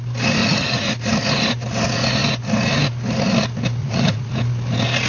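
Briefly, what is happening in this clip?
A bowl gouge cuts the inside of a spinning shoestring acacia bowl on a wood lathe, making repeated scraping strokes over a steady low hum.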